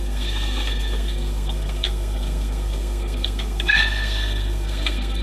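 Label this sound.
breathing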